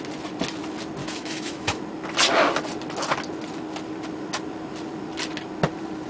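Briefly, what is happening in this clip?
Plastic cling wrap crinkling and crackling in irregular clicks as blocks of cheese are wrapped by hand.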